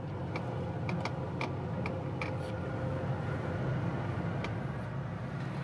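Steady low rumble of a moving vehicle, with light clicks about twice a second in the first half and one more near the end.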